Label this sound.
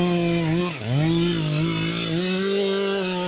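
chainsaw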